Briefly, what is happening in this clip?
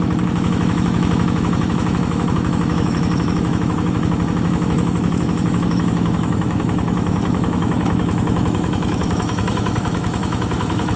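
Yanmar single-cylinder diesel engine of a G1000 two-wheel hand tractor running steadily under load with a fast, even chugging, as the tractor pulls a moldboard plow through soft wet paddy soil.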